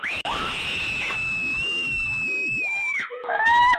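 Girls screaming in fright at a costumed figure that comes to life: one long, high scream lasting about three seconds, then a second, shorter scream near the end.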